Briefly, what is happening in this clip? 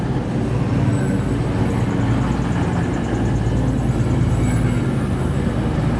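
Diesel train running at a station platform, its engine giving a steady low hum.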